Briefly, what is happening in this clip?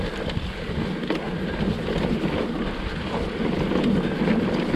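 Mountain bike riding downhill over a rough trail: tyres rolling and crunching over stones and roots, with frequent sharp clattering knocks from the bike as it bounces.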